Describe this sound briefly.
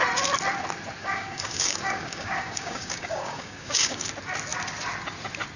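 Roosters crowing and clucking.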